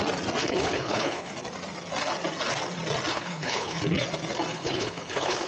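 Muffled running of a Sea-Doo jet ski at speed over the sea, a low rumble broken by uneven thumps as the hull knocks over the waves, the loudest about four seconds in.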